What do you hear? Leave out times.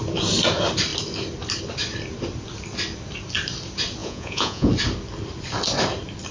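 A person chewing a mouthful of rice and curry with her mouth closed while her fingers mix rice on a steel plate: soft, irregular wet smacks and clicks.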